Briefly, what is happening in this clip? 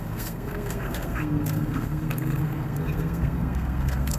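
A person chewing food with the mouth closed: faint wet mouth clicks over a low steady hum.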